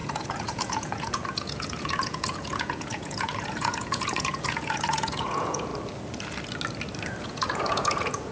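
Liquid trickling and dripping with many light clicks of ice, as a shaken cocktail is strained out of a cocktail shaker into a glass.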